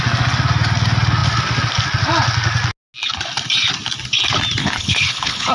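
Bullock cart loaded high with straw moving along a dirt road: a steady low rumble for the first half. After a brief dropout, the bullock's hoof steps and the cart's knocks and rattles follow.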